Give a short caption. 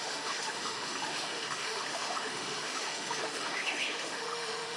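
Steady running water, trickling evenly, with soft held tones underneath that fade in and out.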